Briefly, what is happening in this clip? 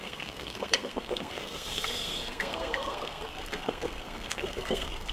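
Close-up eating sounds: chewing crisp beef tripe and rice, slurping, and chopsticks clicking against a bowl, with chickens clucking in the background.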